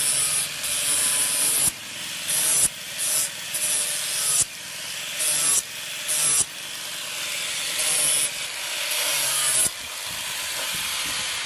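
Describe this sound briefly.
Angle grinder with an abrasive sanding disc working the flat of a steel knife blade.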